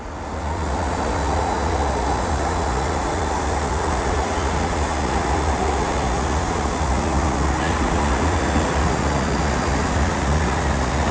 Gerald Ford Freeway, South Haven, Michigan, USA - Gerald Ford Freeway
Ambient recording from packraft while floating the Black River and passing under Gerald Ford Freeway.
Michigan, United States, 20 July 2021, ~12:00